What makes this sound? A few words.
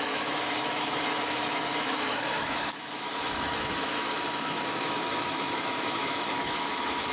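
milling machine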